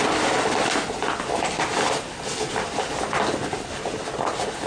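Handling sounds of an Apeks drysuit inflator valve being unscrewed by hand from the suit: the drysuit fabric rustles, with scattered small clicks from the valve.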